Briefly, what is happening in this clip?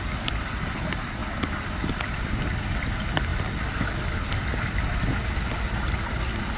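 Hands splashing in shallow floodwater and pulling wet grass and twigs out of a clogged curbside storm drain inlet, with many small splashes and scrapes, as the cleared drain starts to take in running water. Wind rumbles on the microphone.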